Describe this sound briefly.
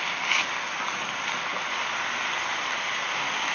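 Minced meat and chopped scallions frying in oil in a stone pot, stirred with a wooden spoon.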